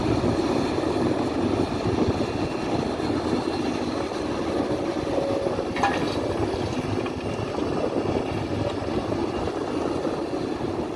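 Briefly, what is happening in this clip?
Hidromek HMK310 33-tonne crawler excavator's diesel engine running steadily as it digs, with a few sharp clinks scattered through.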